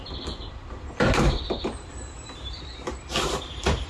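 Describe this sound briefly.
Scattered light clicks and knocks of a plastic hood deflector being flexed and tapped against the van's bonnet as hands reach under its edge to press small adhesive plastic spacers in place.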